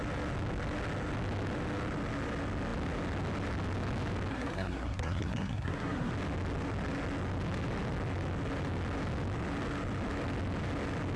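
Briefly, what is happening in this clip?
Brushless electric motor and propeller of a Multiplex Moviestar RC plane running in flight, a steady hum and whine whose pitch shifts up and down a little, heard through the onboard camera with heavy wind rush on its microphone.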